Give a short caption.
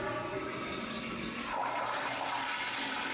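Commercial toilet's sensor-operated flushometer valve flushing.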